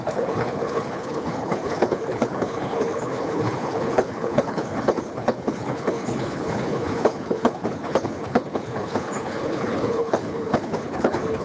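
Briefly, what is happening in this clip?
Southeastern Class 465 Networker electric multiple unit passing close at low speed, its wheels clicking over rail joints and pointwork.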